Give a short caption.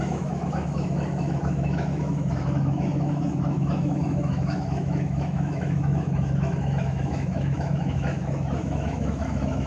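Mercruiser 5.7 V8 marine inboard engine starting and running on a test stand.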